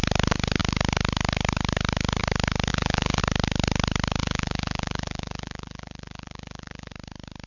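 No sound from the scene: only a steady low hum with hiss from the transfer of the silent film, dropping in level about five seconds in.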